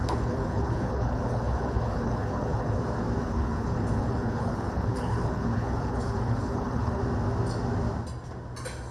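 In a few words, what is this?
dishes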